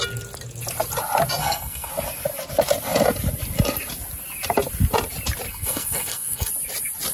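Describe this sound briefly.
Water splashing and dripping, mixed with many small knocks and clicks of handling.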